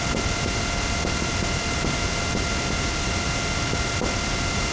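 Whiteboard marker writing on a whiteboard: a handful of small, irregular taps as the pen strokes hit the board, over a steady electrical hum.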